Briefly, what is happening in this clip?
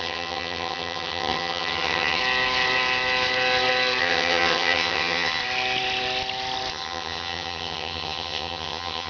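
Ansmann Lugano RC model runabout under way, its Kyosho AP-29-type electric motor and drive shaft giving a steady buzzing whine that swells and fades as the boat passes.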